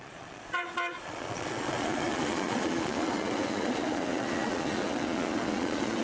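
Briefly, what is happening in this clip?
Metro-North electric commuter train passing close by.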